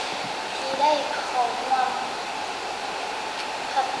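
A girl speaking quietly in short phrases for the first couple of seconds, over a steady background hiss that carries on alone afterwards.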